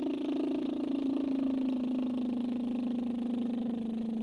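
A woman's voiced lip trill: lips bubbling with a hummed tone in one long, unbroken exhale, the pitch sliding slowly down.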